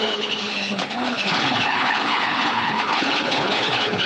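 Onboard sound of a V8 Supercar's V8 engine at speed. About one and a half seconds in its note falls as the car brakes hard and downshifts, followed by quick crackles and tyre skidding as the wheels lock.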